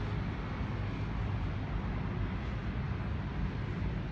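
Steady rumble of city traffic from a congested intersection: many vehicles idling and creeping through a jam.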